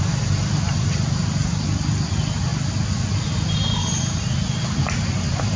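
Forest ambience: a steady low rumble under a faint hiss of insects, with a few brief, faint high chirps about three and a half seconds in and a single soft click a little later.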